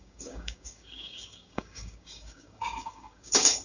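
Hands shaping a soft ball of potato dough over a plastic sheet: light scattered rustles and crinkles of plastic, with a louder crinkle near the end. Two brief high thin whine-like tones sound about a second and three seconds in.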